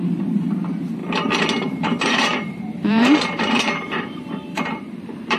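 Metal pivots of an outdoor-gym exercise machine creaking and grinding as a child pulls its bar back and forth, a squeaky rasp with each stroke about once a second.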